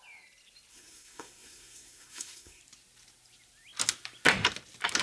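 A door being handled: a few faint clicks, then three loud knocks close together about four seconds in.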